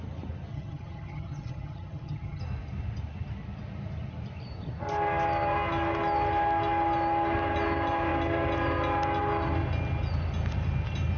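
Approaching freight train's diesel locomotive, a low rumble, then its multi-chime air horn sounds one long steady chord of about five seconds, starting about halfway through.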